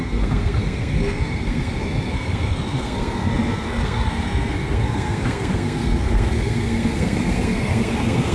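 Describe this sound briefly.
Passenger carriages of The Ghan rolling slowly past on departure: a steady low rumble of wheels on rails, with a few sharp clicks along the way.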